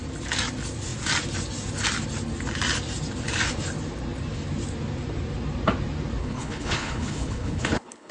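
Red silicone spatula stirring and scraping soft, sticky yeast dough in a bowl, in repeated wet squishy strokes. It stops abruptly about seven and a half seconds in, leaving only a few faint clicks.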